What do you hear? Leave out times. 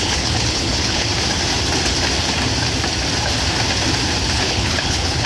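Ballast regulator working along the track: its diesel engine runs steadily while the sweeper unit clears leftover ballast stones off the rails and sleepers, a constant hiss over the engine's low running.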